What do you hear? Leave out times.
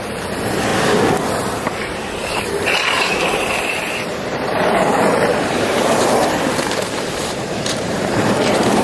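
Longboard wheels rolling fast over asphalt, a gritty rolling hiss that swells and fades several times as downhill skaters pass.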